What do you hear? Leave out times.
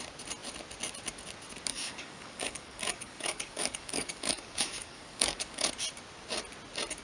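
Pointed metal scribe scratching along a pencil line on a thin sheet of obeche softwood, lightly scoring the outline in many short strokes.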